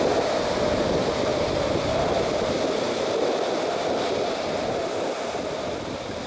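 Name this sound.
sea waves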